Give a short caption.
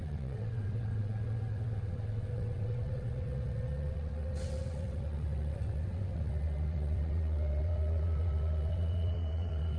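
City bus engine and drivetrain under way, a steady low rumble with a whine that climbs as the bus gathers speed.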